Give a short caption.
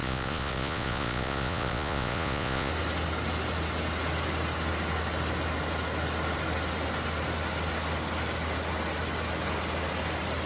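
Combine harvesters running under load while cutting ripe rapeseed.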